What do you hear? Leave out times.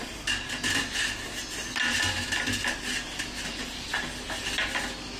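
A brush spreading oil over a perforated stainless-steel steamer plate: scraping strokes, with irregular clinks and knocks from the steel plate as it is held and moved.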